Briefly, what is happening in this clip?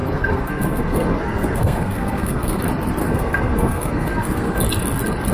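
Steady rushing noise of a bicycle ridden at speed: wind on the camera microphone mixed with tyre noise and the traffic of the multi-lane road running alongside.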